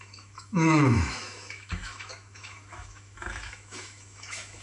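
A man chewing a mouthful of chicken curry: a short, loud "mmm" falling in pitch about a second in, then a sharp click and faint mouth and spoon noises.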